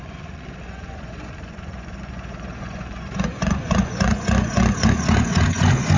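Modified stunt tractor's diesel engine running steadily, then from about three seconds in getting much louder and revving in rapid repeated bursts, several a second, as the tractor is driven hard around the dirt arena.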